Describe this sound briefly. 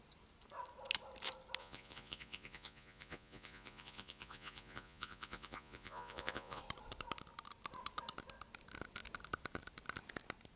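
Acrylic fingernails tapping rapidly on front teeth close to a microphone: a fast run of small clicks.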